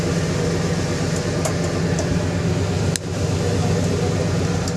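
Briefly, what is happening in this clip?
A fishing vessel's engine running with a steady low drone, under a constant rush of wind and sea.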